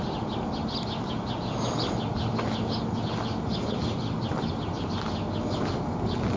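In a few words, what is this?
bird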